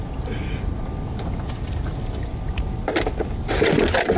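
A steady low rumble of wind and water around a small wooden boat. From about three seconds in comes a quick run of knocks and scrapes, loudest near the end, as a tangled fishing longline and gear are hauled and handled in the boat.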